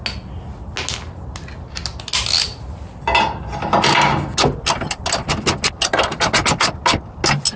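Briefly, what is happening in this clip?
Ratcheting wrench clicking as a nut is tightened on a steel bumper-bracket bolt.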